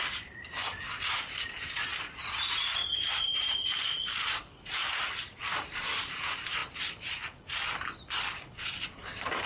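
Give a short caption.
A hand sweeping and scattering the ash and grit of a burnt-out campfire across a sandstone rock floor: a long run of short, scratchy brushing strokes.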